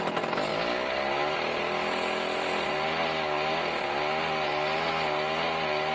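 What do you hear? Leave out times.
Small pull-start starter engine on a T-25 tractor catches on the pull and runs at high revs.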